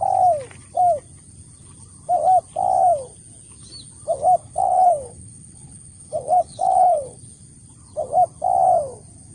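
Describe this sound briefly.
Spotted dove cooing: repeated phrases of about three coos, each falling in pitch.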